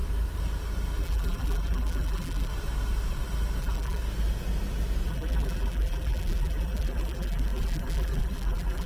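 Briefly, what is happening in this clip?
Steady low rumble of a car driving at highway speed, heard from inside the cabin: tyre and engine noise with no breaks or changes.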